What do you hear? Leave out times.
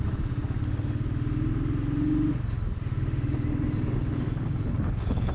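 Motorcycle engine and exhaust running while riding in traffic.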